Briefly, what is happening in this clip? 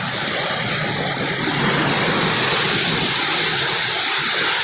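Rushing river water, swollen with rain.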